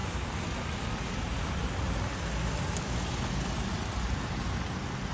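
Steady outdoor noise with a strong, uneven low rumble and no clear single event.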